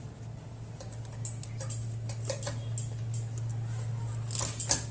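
Light, irregular clicking and ticking over a steady low hum from a frying pan of oil on a stove that has just been switched on to heat, with a brief cluster of louder clicks near the end.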